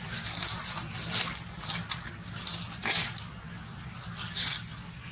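Soft irregular crackling and crunching from a macaque mother and her nursing newborn, with the sharpest crunch about three seconds in and another just before the end.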